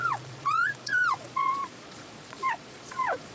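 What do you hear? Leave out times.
Newborn rough collie puppies, only hours old, squeaking and whimpering.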